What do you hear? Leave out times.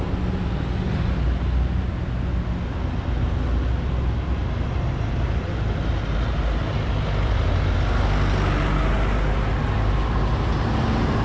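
Diesel engines of John Deere farm tractors running as they drive past in a line. The sound swells each time one passes close.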